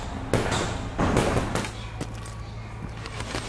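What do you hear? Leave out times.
Boxing-glove punches landing on hanging heavy bags.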